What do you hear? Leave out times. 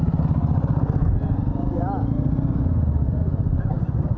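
A motorcycle engine running steadily, with men talking over it and a few short high-pitched whistles.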